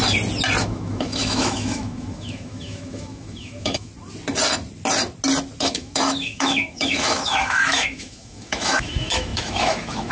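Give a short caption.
Steel ladle stirring and scraping in a metal wok, a run of irregular scrapes and clinks of metal on metal.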